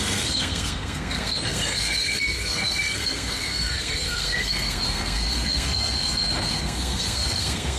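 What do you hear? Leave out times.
Heavy earthmoving machinery at work: a diesel engine's steady low rumble with a few sharp knocks.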